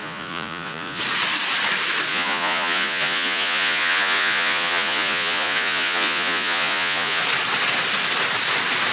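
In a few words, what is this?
rain and hail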